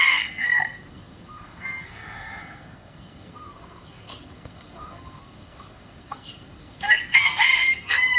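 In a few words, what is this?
junglefowl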